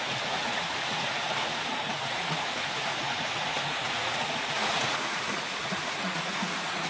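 A small forest waterfall and stream, water rushing steadily.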